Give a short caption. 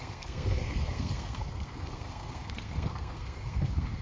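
Swimming-pool water lapping and sloshing lightly as a swimmer settles and floats face down holding the ladder, with small splashes and a fluctuating low rumble underneath.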